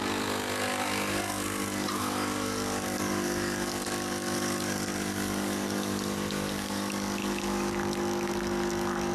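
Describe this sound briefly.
Nespresso Creatista Plus pod machine brewing an espresso shot: its pump starts with a click and hums steadily with a hiss.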